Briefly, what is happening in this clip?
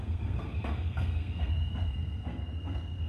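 New York City subway train running past on the elevated track.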